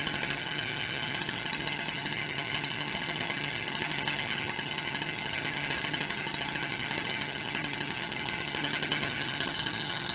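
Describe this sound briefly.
An engine running steadily at a constant speed, its pitch and level hardly changing.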